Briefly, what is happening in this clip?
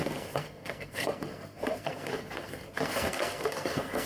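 A cardboard box being opened by hand: scraping, rustling and tearing of the cardboard in several bursts.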